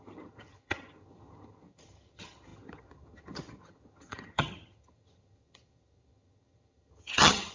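Hands squeezing and handling a slime-filled rubber balloon: scattered soft rubbing squeaks and rustles. Near the end comes a single loud, short sound as scissors cut the balloon's tip.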